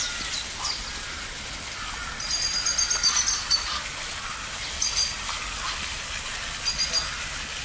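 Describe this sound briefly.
A flock of birds calling, many short calls overlapping one another, over a steady low rumble.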